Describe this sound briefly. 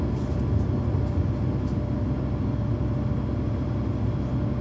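Interior sound of a NABI 40-foot transit bus under way: its Cummins ISL9 inline-six diesel runs steadily through a ZF Ecomat six-speed automatic, heard from inside the cabin as a constant low drone.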